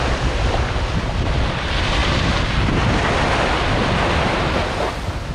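Ocean surf: waves washing onto the shore as a continuous rushing noise with a low rumble, swelling in the middle and easing near the end.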